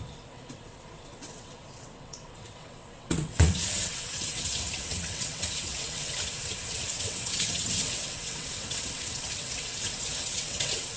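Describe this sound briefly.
Kitchen tap running into a stainless steel colander of mussels in a sink, with the shells clattering as they are rubbed and rinsed by hand.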